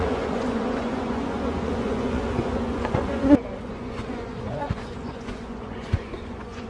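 Honeybee colony buzzing loudly in an opened dishwasher, disturbed by comb being cut out of it. The buzz drops sharply about halfway through, leaving a fainter hum with a few small knocks.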